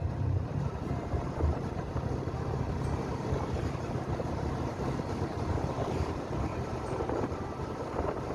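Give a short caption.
Yamaha motorcycle engine running steadily as it is ridden along a road, with road and wind noise.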